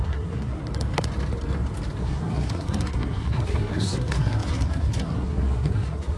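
Steady low rumble of a vehicle's engine and tyres heard from inside the cabin while driving on a rough, potholed road, with a couple of brief knocks.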